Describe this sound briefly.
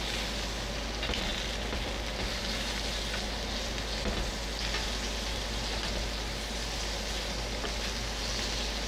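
Lamb chops sizzling steadily on a hot cast-iron ridged grill pan, with a few sharp clicks of metal tongs as the chops are turned over.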